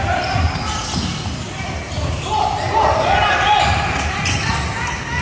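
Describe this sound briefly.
A basketball bouncing on a hardwood court during live play, in a large echoing sports hall.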